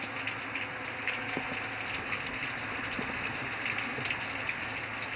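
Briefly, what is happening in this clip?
Steady rain: an even hiss of falling water with faint, close drop ticks, over a low steady hum.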